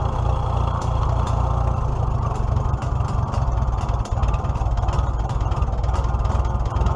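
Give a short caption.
Farmall H tractor's four-cylinder gasoline engine running steadily as the tractor is driven, on its freshly reinstalled carburetor.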